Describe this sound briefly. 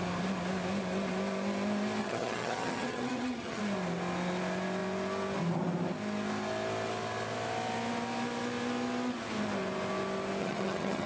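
Race car engine heard from inside the cabin at racing speed, climbing in pitch through the revs and dropping back at each gear change, several times over.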